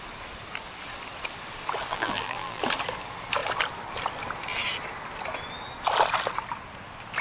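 A small hooked snapper thrashing at the water's surface as it is reeled in: a series of short, separate splashes spread through the few seconds.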